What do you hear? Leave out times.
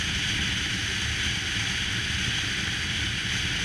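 Cruiser motorcycle engine running steadily at road speed.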